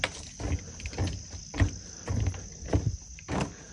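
Footsteps on a floating walkway deck, a series of soft thumps about two a second as someone walks along it.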